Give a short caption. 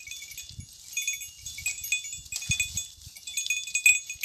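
Small bell on a goat's collar jingling continually as the goat grazes and moves, with soft low bumps and rustles underneath.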